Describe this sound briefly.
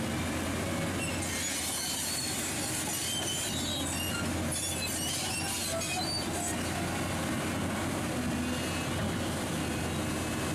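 New Holland E385 crawler excavator working in a rocky riverbed: its diesel engine and hydraulics run steadily under load.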